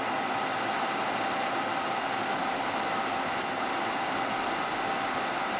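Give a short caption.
Wadkin CNC portal mill running, a steady machine whine with several held tones over an even hiss.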